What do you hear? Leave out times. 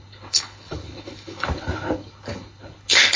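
Soft-drink can being opened.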